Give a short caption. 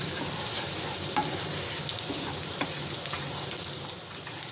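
Garlic and green chillies sizzling in hot butter and oil in a frying pan, stirred with a wooden spatula that taps and scrapes against the pan.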